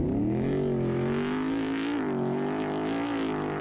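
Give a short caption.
Trophy truck race engine revving hard.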